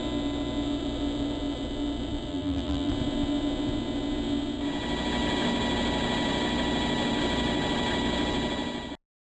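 Harbor Freight 93212 7x10 mini-lathe running, a steady motor hum and whine with several fixed tones and a gear rattle underneath. It gets a little louder about four and a half seconds in and stops abruptly near the end.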